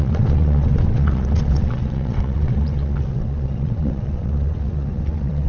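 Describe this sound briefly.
Car engine and tyre rumble heard from inside the car as it drives along a narrow country lane.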